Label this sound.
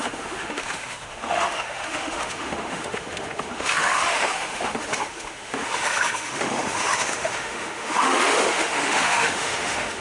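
sea water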